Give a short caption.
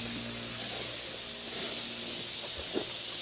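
Pop-up lawn sprinkler heads hissing as compressed air blows the last water out of the underground irrigation lines.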